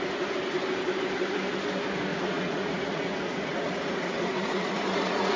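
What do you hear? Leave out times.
Lionel O-gauge Santa Fe passenger train with F-unit diesels running on the layout track: a steady electric-motor whirr and wheel rumble with a constant hum. It grows louder.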